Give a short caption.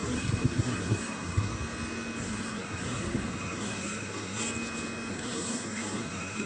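Steady mechanical hum with a constant low tone and a faint higher whine, with light rustling now and then.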